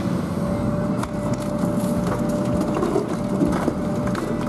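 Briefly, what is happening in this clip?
High-reach demolition excavator's hydraulic crusher jaws biting into the top of a masonry wall.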